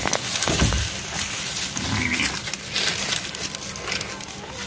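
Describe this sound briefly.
Goats moving and feeding in straw, with scattered rustles and knocks and a few faint, short animal calls.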